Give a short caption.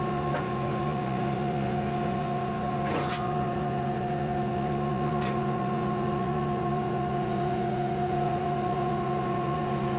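Steady hum of a railcar mover's hydraulic power unit running, with a few sharp clicks.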